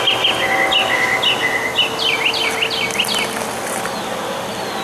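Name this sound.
bird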